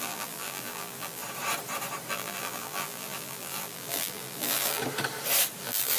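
HB graphite pencil lightly scratching on paper with soft, circular shading strokes. About three and a half seconds in come several louder, brief rustling swishes as the sheet of paper is shifted.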